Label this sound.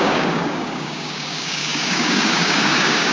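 waves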